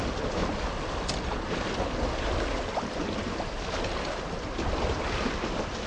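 Wind buffeting the microphone over water washing and splashing against the hull of a small sailing dinghy under sail, with a steady low rumble.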